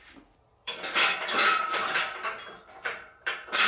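Steel squat handle being worked into the holes of a steel power-rack upright: metal-on-metal clanking and clattering, quiet for the first second, then a dense run of clanks with a faint ring, and two sharper knocks near the end.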